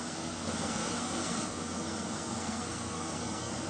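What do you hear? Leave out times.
Steam locomotive D51 498 and its train standing at the platform, giving off a steady mechanical hum: a low drone with a few faint steady tones over a hiss.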